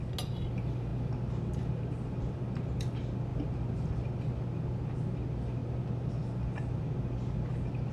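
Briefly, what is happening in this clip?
A metal fork clicking against a plate a few times while eating.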